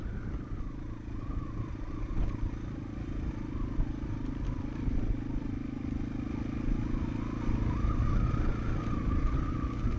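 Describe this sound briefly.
Yamaha TW200's single-cylinder four-stroke engine running as the motorcycle rides a rough dirt trail, its pitch rising and falling with the throttle over a heavy low rumble.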